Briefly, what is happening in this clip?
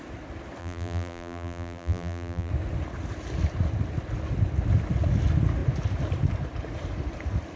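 Wind buffeting the microphone in uneven gusts, over the steady hiss of a flowing river.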